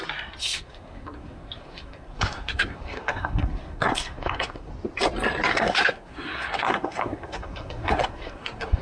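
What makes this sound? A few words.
stones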